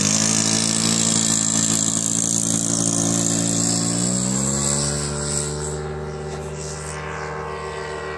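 Radio-controlled model warbird's engine opening up for takeoff. The pitch steps up shortly after the start and again about halfway through, then holds a steady high note that fades as the plane climbs away.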